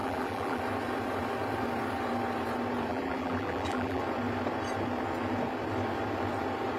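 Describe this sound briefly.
Metal lathe running with its chuck spinning: a steady machine hum with a constant whine.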